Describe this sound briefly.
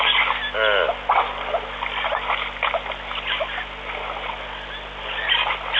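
Birds calling in short chirps and a few falling calls, over wet splashing and squelching as an elephant calf wallows in the mud.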